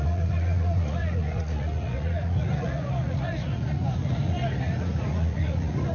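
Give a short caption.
Engines of a Chevrolet Colorado pickup and a rock buggy running hard at steady high revs as they pull against each other in a tug of war.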